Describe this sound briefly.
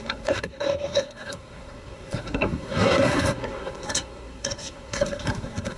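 Handling noises from a damaged wooden coffee-grinder box being taken apart by hand: scattered knocks and clicks of wood on a wooden table, with short scraping and rubbing as loose decorated side panels are worked free.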